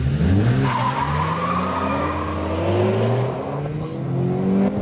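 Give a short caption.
1991 Nissan Skyline GT-R accelerating hard, heard from inside the cabin. The engine climbs in pitch through a few short pulls early on.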